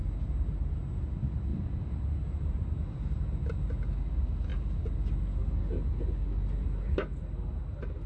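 Steady low rumble inside a regional train carriage, with a few clacks from the plastic flip-top litter bin under the window as its lid is handled and an aluminium drink can is put inside. The loudest knocks come about two-thirds of the way through and again near the end.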